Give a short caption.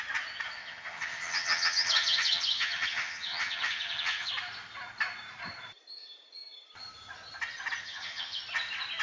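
Turkeys gobbling over and over, fast rattling calls from several birds overlapping.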